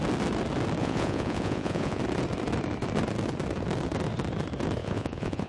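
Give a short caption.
Finale barrage of aerial firework shells bursting over a lake, so many bangs overlapping that they run together into one continuous rumble.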